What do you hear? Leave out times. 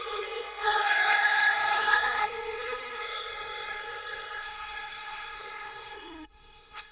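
Dremel rotary tool running with a steady high whine while cutting a small notch into the edge of a plastic Fresnel lens sheet.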